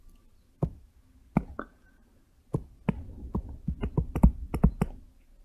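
Pen stylus tapping and clicking on a tablet screen during handwriting: irregular faint clicks, a few scattered ones at first, then a quicker run from about two and a half seconds in.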